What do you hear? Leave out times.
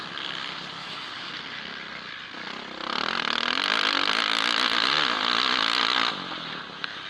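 Yamaha motocross bike's engine under race throttle, heard through a helmet-mounted camera.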